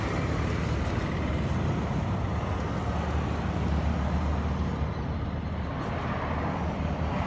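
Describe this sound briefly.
Road traffic noise: vehicle engines running past in a steady low rumble.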